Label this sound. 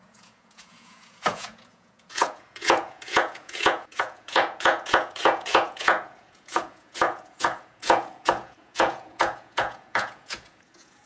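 knife chopping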